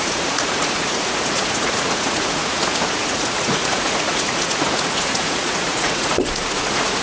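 Steady rain with scattered small drips and ticks. About six seconds in, a single sharp wooden knock as a split piece of firewood is taken from the woodpile.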